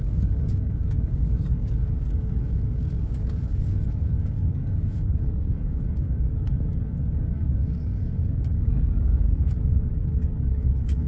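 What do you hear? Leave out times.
Airbus A350-900 taxiing, heard from inside the cabin: a steady low rumble of the Rolls-Royce Trent XWB engines at idle and the wheels rolling over the taxiway, with a faint steady hum and occasional small clicks.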